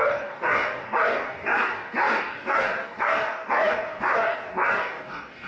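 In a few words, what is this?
dog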